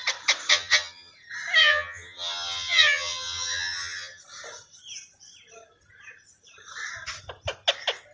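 Rose-ringed parakeet calling: a quick run of shrill, even calls, then a few falling squawks. A few sharp clicks come near the end.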